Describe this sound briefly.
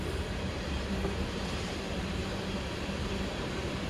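Freight train cars, centerbeam lumber flatcars and tank cars, rolling past.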